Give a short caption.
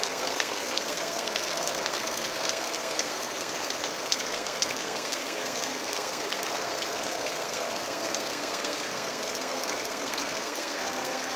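Steady rain falling on leaves and grass, with a dense patter of separate drops.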